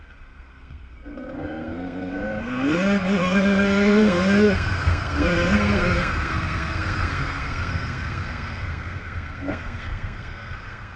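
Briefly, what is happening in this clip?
Off-road motorcycle engine heard from the bike on a dirt circuit, revving up and down as the rider accelerates and shifts, its pitch repeatedly climbing and dropping, over a steady low rumble.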